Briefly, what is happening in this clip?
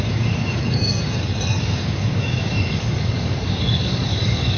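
Intermodal freight train rolling steadily past with a constant low rumble, its wheels squealing against the rails in several thin, high, held tones.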